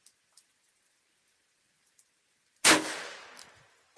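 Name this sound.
revolver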